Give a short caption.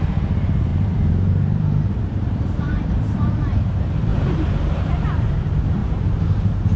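Steady engine and road rumble from riding in the open back of a songthaew (baht bus) in city traffic.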